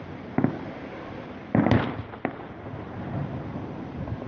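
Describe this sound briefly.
Fireworks going off.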